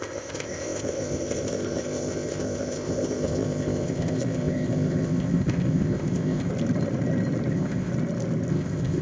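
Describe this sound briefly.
Underwater sound: a steady low mechanical hum, engine-like, carried through the water.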